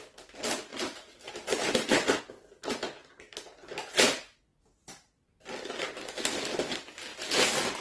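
Brown kraft paper bag being opened and handled, its paper crinkling and rustling in irregular bursts, with a short pause about four and a half seconds in.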